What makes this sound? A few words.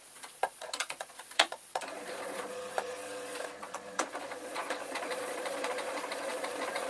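sewing machine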